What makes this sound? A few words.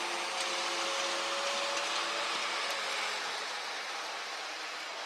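tractor engine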